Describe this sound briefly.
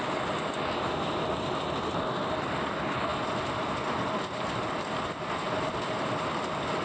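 Heavy monsoon rain pouring steadily onto a flooded asphalt road, a dense even hiss of drops splashing on standing water.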